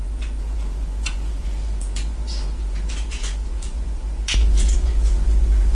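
Steady low electrical hum with faint, scattered light clicks as a metal pastry pincher crimps the edge of puff pastry in a metal pan. A sharp click about four and a half seconds in, after which the hum is louder.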